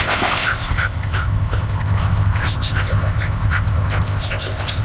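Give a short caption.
A dog splashing through shallow muddy water after a duck.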